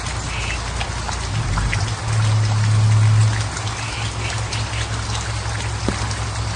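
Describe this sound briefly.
Steady light rain falling on garden foliage, with many separate drops ticking close to the microphone.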